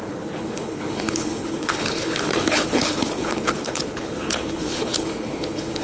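Disposable gloves being pulled onto the hands and worked over the fingers: faint crinkling with small scattered clicks.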